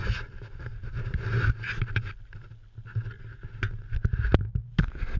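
Knocks and clatter against an aluminum jon boat while a large bass is landed and handled, over a steady low rumble. The sharpest knocks come in a cluster near the end.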